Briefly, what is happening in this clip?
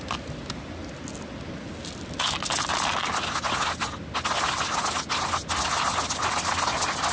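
Manual hand-crank coffee grinder crushing whole coffee beans.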